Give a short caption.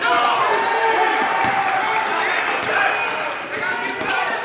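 Basketball being dribbled on a hardwood gym floor during live play, with voices of players and spectators echoing in the hall.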